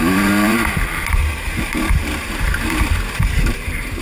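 Two-stroke dirt bike engine revving up, its pitch rising for about a second, then running on unevenly while the bike is ridden, with low wind rumble on the helmet-mounted microphone. Two sharp clicks come about halfway through.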